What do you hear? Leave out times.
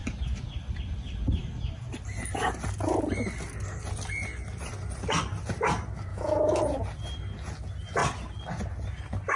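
A dog barking.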